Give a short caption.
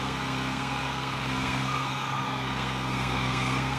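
Kubota Super 110A tractor's diesel engine running steadily, with its pitch shifting abruptly a few times.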